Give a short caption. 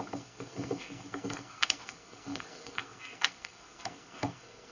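Screwdriver turning out a small screw in a Honda Activa carburetor body.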